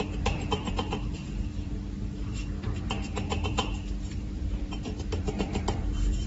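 Fingers brushing and tapping around the metal rim of a moka pot's filter basket full of ground coffee, making small scratchy clicks in three short clusters. A steady low hum runs underneath.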